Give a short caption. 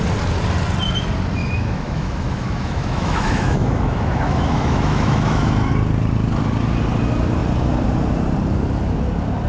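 Busy city street traffic.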